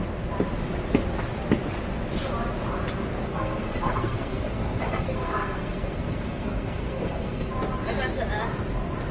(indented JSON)
{
  "title": "Zhunan, Miaoli - inside the Trains",
  "date": "2012-02-01 21:23:00",
  "latitude": "24.68",
  "longitude": "120.88",
  "altitude": "7",
  "timezone": "Asia/Taipei"
}